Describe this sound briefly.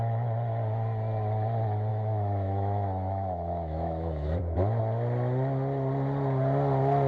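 LuAZ-969's air-cooled V4 engine pulling up an off-road track under load, rising as it approaches.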